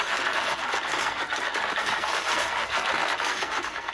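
Bubble wrap popping in a dense, rapid crackle of many pops close together, fading away at the very end.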